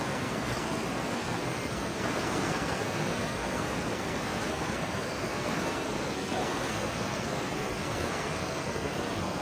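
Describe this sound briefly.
Rushing water of a shallow river flowing over stones through a rock gorge: a steady, even hiss.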